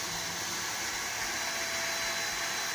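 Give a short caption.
INGCO electric spray gun running: its motor's steady whine over a rush of air as it sprays lacquer.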